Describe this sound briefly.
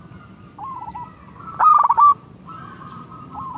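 Zebra dove (perkutut) singing over and over.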